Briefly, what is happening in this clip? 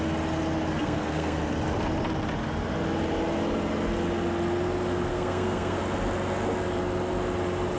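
Vehicle engine and road noise heard from inside the cabin while driving on a rough mountain road. A steady engine hum rises slowly in pitch.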